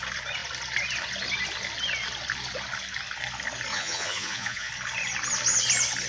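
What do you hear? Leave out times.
Runoff water spilling from a drain pipe into a pond after rain: a steady splashing trickle.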